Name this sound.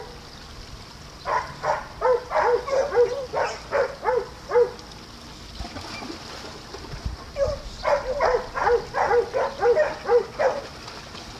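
dog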